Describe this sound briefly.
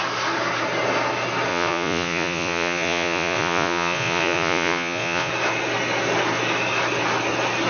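High-velocity pet dryer blowing steadily: a constant motor hum under a rush of air.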